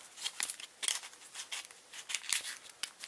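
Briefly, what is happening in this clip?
A deck of paper playing cards and its cardboard tuck box being handled: an irregular string of short crisp clicks and scrapes as the deck is slid back into the box.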